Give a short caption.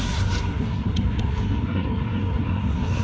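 Steady low engine rumble, with a faint steady whine above it.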